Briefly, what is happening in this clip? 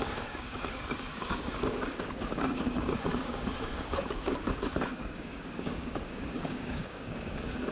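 Mountain bike rolling down a rough dirt trail: tyres rumbling over the ground and the bike rattling with frequent small knocks.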